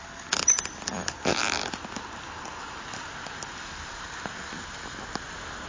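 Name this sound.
handling noise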